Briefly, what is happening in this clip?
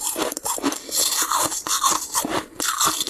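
Crunchy ice being bitten and chewed.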